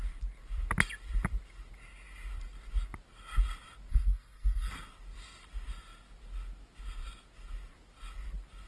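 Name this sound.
footsteps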